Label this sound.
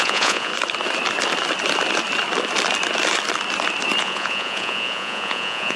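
crackling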